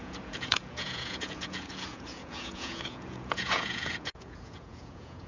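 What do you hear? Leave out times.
Kitchen knife cutting up a large raw fish on a wooden cutting board: irregular knocks of the blade on the board.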